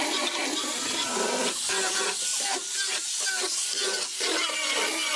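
Angle grinder with a sanding disc sanding pallet-wood boards: a steady hiss of abrasive on wood over the motor's whine, which wavers in pitch as the disc is pressed and eased.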